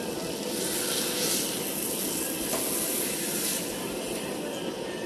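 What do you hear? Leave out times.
Ribeye steak searing in a hot cast iron pan.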